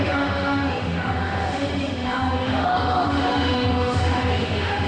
Walking in the temple
Zoom H4n + Rode NT4